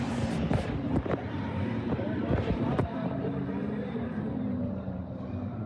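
Several figure-8 race cars' engines running and revving on a dirt track, their pitch rising and falling, with a few sharp knocks.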